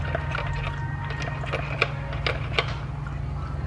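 Dog licking at the metal spout of a pet water bottle: a quick, irregular run of small clicks that stops about three seconds in, over a steady low hum.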